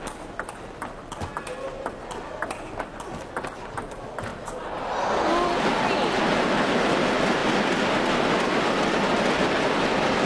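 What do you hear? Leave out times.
A table tennis rally.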